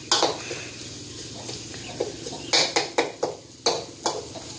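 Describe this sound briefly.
Metal spatula scraping and knocking against a metal wok while stirring.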